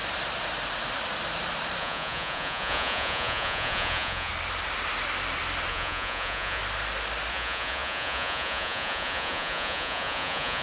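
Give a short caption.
Low rumbling noise from inside a car wading through floodwater.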